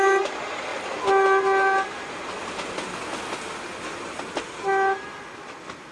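Metre-gauge diesel railcar sounding its horn in three blasts, the middle one longest, over the steady noise of the train running on the track, with a few sharp clicks between the second and third blasts.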